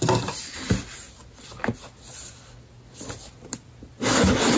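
Red cardboard watch box handled and opened by hand: faint scattered rubs and light taps of card against fingers, a sharp click about three and a half seconds in, and a louder stretch of cardboard rustling near the end.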